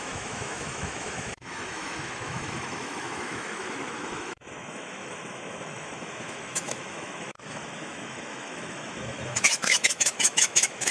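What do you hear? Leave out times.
Steady rush of a flowing river.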